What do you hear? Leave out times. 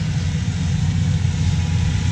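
A large farm tractor's diesel engine runs steadily under load while the grain cart's auger unloads corn into a truck.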